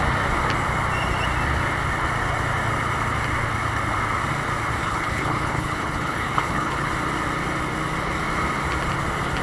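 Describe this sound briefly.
Road noise of a moving vehicle.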